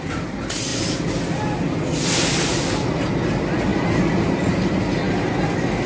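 Indian Railways diesel locomotives rolling past at close range, a steady low rumble, with two brief hisses about a second and two seconds in.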